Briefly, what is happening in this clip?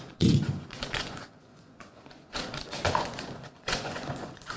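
Plastic shrink wrap crinkling as it is cut and pulled off a trading-card box.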